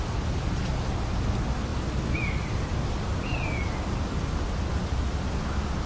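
Steady low rumble and hiss of outdoor background noise, with two short falling bird calls, one about two and a half seconds in and one about a second later.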